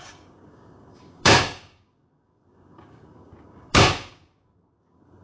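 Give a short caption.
Steel cleaver striking a wooden cutting board as garlic cloves are smashed and chopped.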